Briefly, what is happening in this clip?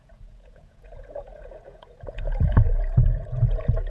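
Muffled water gurgling and rushing around a GoPro camera housing mounted under a moving kayak.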